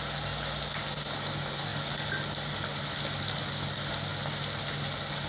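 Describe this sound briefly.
Flour-coated ivy gourd pieces deep-frying in hot oil: a steady sizzle with a few small pops scattered through it.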